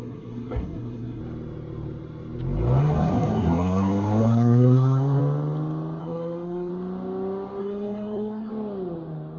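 Dodge Charger GT's 3.6-litre V6 through Flowmaster 40 Series mufflers on dual exhaust, idling, then accelerating hard away about two and a half seconds in, its pitch climbing steadily. Near the end the pitch drops at a gear change, and the exhaust note carries on at a steady pitch.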